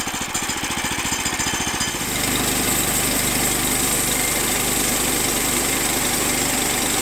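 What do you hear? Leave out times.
Small gasoline engine of a Woodland Mills HM122 portable bandsaw mill running steadily under load while its band blade saws through an eastern red cedar log.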